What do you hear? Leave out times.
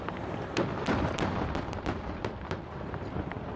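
Aerial fireworks shells bursting in a display: a string of sharp bangs, several coming in quick clusters.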